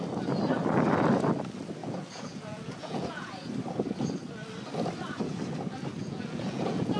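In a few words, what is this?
wind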